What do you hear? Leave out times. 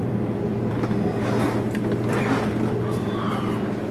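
Steady electrical hum of a refrigerator with its door open, with light rustles and knocks of cans and bottles being handled on the shelves.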